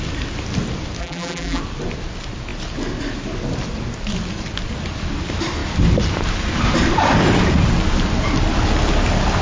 Rainy day, walking on soggy floor, recorded using a Zoom H4n
21 April 2013, 17:00